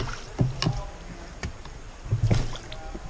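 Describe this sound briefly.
Inflatable raft being rowed on moving river water: irregular splashes and slaps of the oar blades and of water against the raft's tubes.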